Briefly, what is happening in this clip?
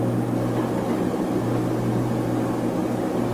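Steady low hum with a few faint, light clicks of bent stainless steel loops being handled and set against each other on a wooden workbench.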